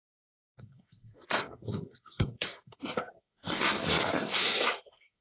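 Pencil scratching on paper as outlines are sketched: a few short strokes, then a longer, denser stretch of scratching about four seconds in.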